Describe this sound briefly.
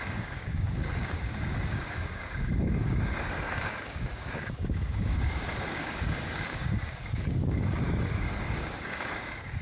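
Wind buffeting the microphone of a camera carried while skiing downhill, in gusty low rumbling swells, over the steady hiss of skis sliding on groomed snow.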